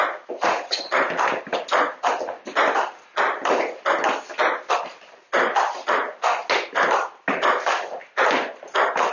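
Table tennis rally: the celluloid ball cracking off rubber bats and bouncing on the table, several sharp clicks a second, echoing in the hall. There is a short break about four and a half seconds in, then the rally rhythm resumes.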